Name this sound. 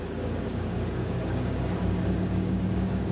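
aircraft engine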